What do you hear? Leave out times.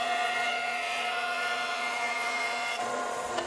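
Jointer running with a steady high whine while a rough maple board is pushed across its cutterhead.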